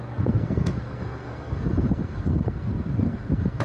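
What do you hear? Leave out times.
Oscillating electric desk fans running with a steady low motor hum.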